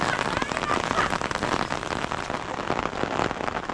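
Heavy rain falling steadily, a dense, even patter of drops on the ground and surrounding surfaces.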